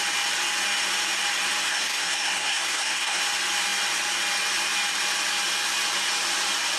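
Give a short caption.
KRAIS PanelMill-PF tube milling machine running steadily as its head with three carbide inserts cuts Inconel cladding off a 2.5-inch tube. It is a continuous cutting hiss with several held machine tones over it.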